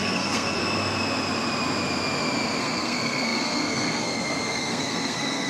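Horlick 50SC 50 kW 60-to-50 Hz motor generator set running: a steady hum and rush of cooling air from the fans inside the motor and generator, with the mechanical noise of the V-belt drive between them. Over this sits a high whine that sinks slowly and evenly in pitch.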